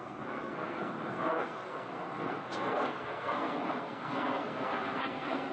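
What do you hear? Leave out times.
Small twin-engine business jet passing overhead, its engines a steady rushing noise with a faint whine.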